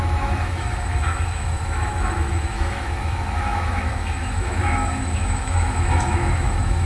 Utena, Lithuania, study of abandoned lights tower
contact microphones on big metallic light tower. and surrounding electromagnetic field captured by Priezor
10 July 2018, ~19:00